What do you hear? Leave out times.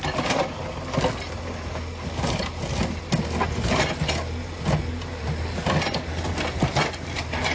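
Case 851EX backhoe loader's diesel engine running steadily as its backhoe bucket digs through broken asphalt and stony soil.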